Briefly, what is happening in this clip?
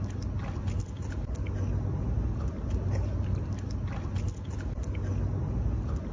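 A dog paddling and splashing in a swimming pool: water slapping and splashing in quick irregular bursts, over a loud low rumble.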